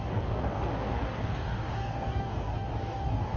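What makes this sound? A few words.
truck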